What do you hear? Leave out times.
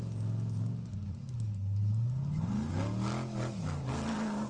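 Off-road buggy engine running steadily.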